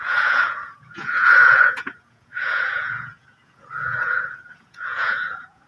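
Aseel chicken giving five hoarse, breathy calls about a second apart, the second one the loudest.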